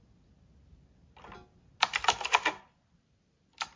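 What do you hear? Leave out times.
Typing on a typewriter-style mechanical keyboard with round retro keycaps.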